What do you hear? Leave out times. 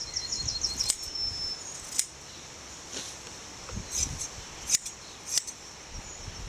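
Hand blade shears snipping through a Shetland sheep's fleece, a sharp click with each cut, repeated irregularly.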